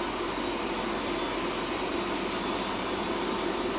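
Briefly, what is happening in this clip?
Boeing 777's twin turbofan engines whining steadily at taxi idle, blended with the steady rush of road traffic passing close by.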